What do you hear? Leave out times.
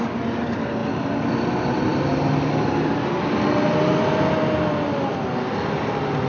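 Engine of the vehicle carrying the camera, heard from inside, its pitch rising and falling slowly as it speeds up and slows in city traffic.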